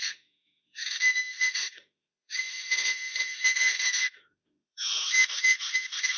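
Handmade unfired clay whistle being test-blown in three breathy blows of one to two seconds each, with a thin steady whistle tone under a lot of rushing air. The edge and windway are still being shaped for better airflow.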